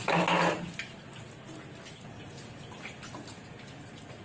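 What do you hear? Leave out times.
Kitchen tap running in a thin stream into a stainless steel sink while raw pork ribs are rinsed by hand in a plastic basin.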